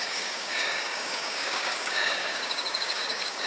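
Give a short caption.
Outdoor ambience.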